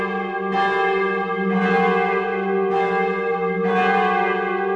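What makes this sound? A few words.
church bell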